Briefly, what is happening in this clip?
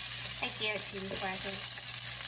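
Fried rice and sausage slices sizzling in a nonstick frying pan, stirred and pushed around with a wooden spatula.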